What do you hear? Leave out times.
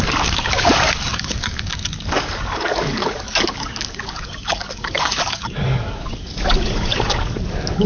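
Water sloshing and splashing as a hooked rainbow trout is drawn in and scooped into a landing net.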